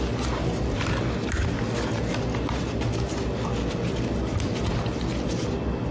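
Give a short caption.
Gloved hand mixing whole fish in a wet marinade in a stainless steel bowl.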